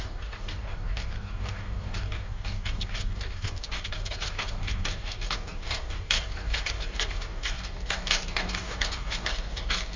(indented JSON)
{
  "title": "Delimara, Marsaxlokk, Malta - pier, rigs ringing",
  "date": "2017-04-05 11:15:00",
  "description": "rig of a small boat ringing in the wind\n(SD702, DPA4060)",
  "latitude": "35.83",
  "longitude": "14.55",
  "timezone": "Europe/Malta"
}